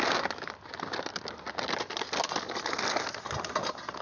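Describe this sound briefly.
Close-up crinkling and rustling of food wrapping being handled, with many small crackling clicks.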